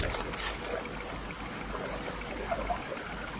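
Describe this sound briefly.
Steady low background hiss.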